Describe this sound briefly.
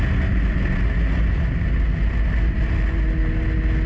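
Kawasaki motorcycle at freeway speed, its engine running under heavy wind noise.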